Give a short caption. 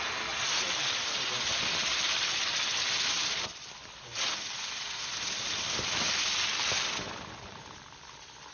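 Small novelty ground firework hissing as it sprays sparks and smoke.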